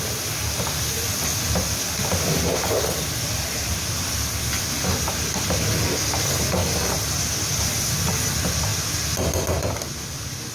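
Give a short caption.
Shredded cabbage, carrots and chicken sizzling in a non-stick wok while a slotted spatula stirs and scrapes through them.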